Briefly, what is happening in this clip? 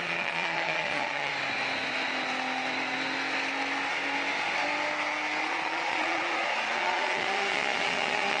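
Triumph Speed Triple's 1050 cc three-cylinder engine running hard at high revs, its note rising and falling with the throttle through the bends.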